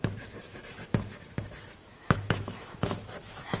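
Chalk writing on a chalkboard: a quiet run of irregular taps and scrapes as letters are written, with a brief pause about two seconds in.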